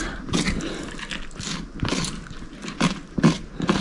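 Knife cutting and scraping under the hard, scaly skin of a longnose gar as it is skinned: a run of short, irregular strokes, several to a second in places.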